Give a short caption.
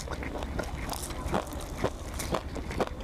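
Close-miked chewing and crunching of crispy fried quail, eaten bones and all.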